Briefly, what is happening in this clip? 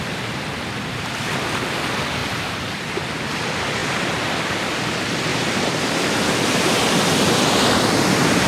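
Ocean surf breaking and washing up on a sandy beach.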